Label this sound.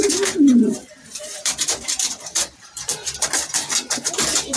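pigeon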